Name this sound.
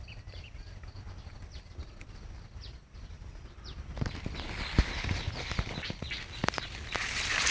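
leaf rustling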